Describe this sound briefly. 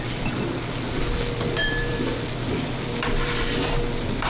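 Food cooking on an electric hot pot and grill: a steady crackling sizzle.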